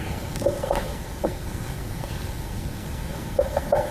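A few light, sharp taps of a chef's knife on a plastic cutting board as a small red chili is cut, a couple about a second in and a quick cluster near the end.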